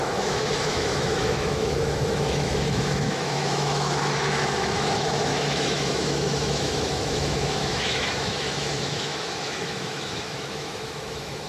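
Boeing 787-8 airliner's Rolls-Royce Trent 1000 turbofans running at taxi idle: a steady jet drone with a low hum, growing fainter over the last few seconds as the aircraft turns away.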